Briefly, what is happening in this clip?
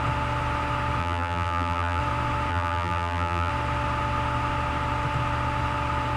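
Steady background hum and hiss with a few thin, unchanging tones. Nothing starts or stops.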